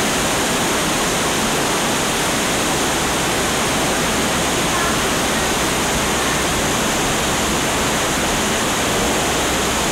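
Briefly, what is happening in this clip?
Heavy rain pouring down, a loud steady hiss.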